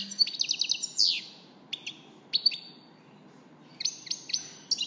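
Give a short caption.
European goldfinch singing.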